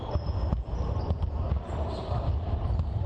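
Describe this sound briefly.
Several basketballs bouncing irregularly on a hardwood court, each thud ringing in a large, echoing sports hall over a steady background din.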